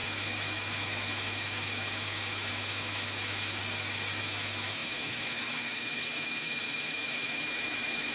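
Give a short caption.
CNC vertical machining centre milling a brake disc held in a chuck: the spindle and cutter run steadily, giving a high tone and cutting noise over a low hum.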